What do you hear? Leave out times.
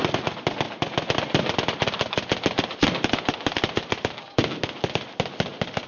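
Batteria alla bolognese: firecracker chains strung on lines between poles going off in a dense, continuous crackle of bangs.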